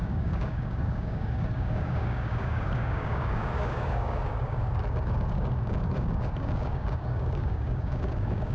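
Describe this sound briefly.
Steady wind noise on the microphone of a cyclist's camera while riding.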